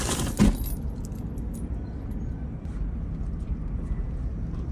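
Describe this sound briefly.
Handling noises in a parked car as shopping is loaded: rustling of plastic carrier bags and clattering.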